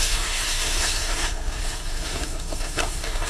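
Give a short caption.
Planetary mortar mixer running, its flat beater churning thick geopolymer mortar in a steel bowl with a steady motor hum.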